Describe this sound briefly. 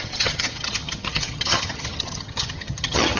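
Foil wrapper of a 2021 Panini Chronicles football card pack crinkling as it is handled and torn open.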